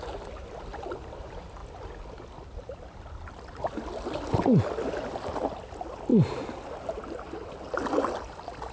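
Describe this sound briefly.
Water lapping and trickling at the shoreline, with scattered small clicks and knocks from handling a fishing rod and reel.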